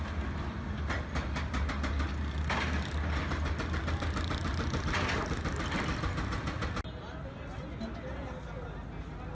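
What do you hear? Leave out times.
Diesel engines of excavators running steadily while they break up shop fronts, with scattered knocks and crashes of debris. Vehicle horns toot several times, and a crowd of men talks throughout.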